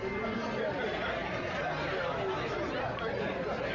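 Several people talking at once: busy restaurant chatter.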